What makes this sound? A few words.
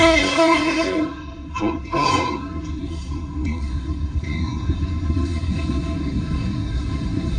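freight train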